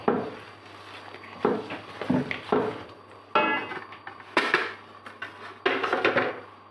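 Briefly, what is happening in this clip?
Spatula stirring and scraping atta flour through melted ghee in a nonstick wok. It starts as a run of short strokes.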